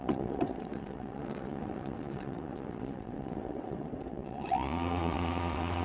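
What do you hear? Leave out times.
Radio-controlled aircraft's motor heard from its onboard camera, with wind rushing past.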